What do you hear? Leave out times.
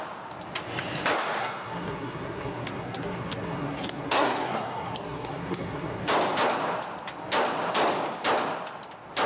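Glock 42 .380 ACP pocket pistol fired in quick strings of shots with short pauses between them, each shot sharp and echoing off the walls of an indoor range.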